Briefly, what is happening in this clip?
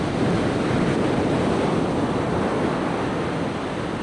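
Ocean surf breaking and washing up a sandy beach, a steady rush of water that swells and eases in slow surges.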